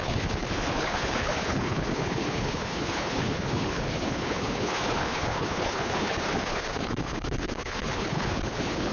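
Loud, steady rushing noise with slow swells, like wind or surf.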